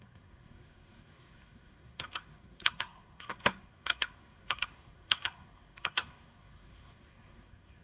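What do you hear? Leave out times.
Computer keyboard keys being pressed.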